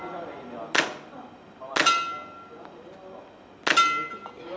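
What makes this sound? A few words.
airsoft pistol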